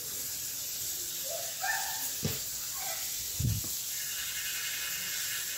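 Wooden spoon stirring chicken and onion in a non-stick frying pan. Two soft knocks of the spoon against the pan stand out, the louder one about three and a half seconds in, over a faint steady hiss.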